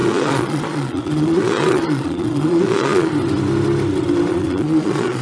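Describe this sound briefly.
Porsche 936/77 Spyder's twin-turbo flat-six race engine being blipped by hand at the throttle linkage.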